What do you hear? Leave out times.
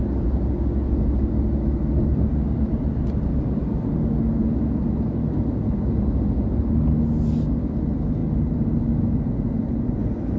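Car driving at speed on a highway.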